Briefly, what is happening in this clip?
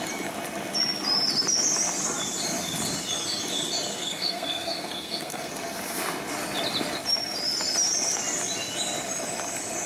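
Songbirds singing over faint outdoor ambience.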